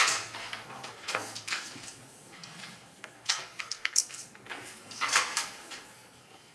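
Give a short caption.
Carrom striker and carrom men clicking and clattering: sharp wooden knocks of shots and pieces hitting each other and the board's frame, coming in scattered groups.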